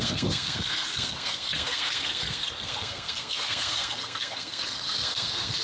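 Water lapping and splashing against wooden pilings, with wind buffeting the microphone until about half a second in. Occasional light knocks, from footsteps on the wooden planks.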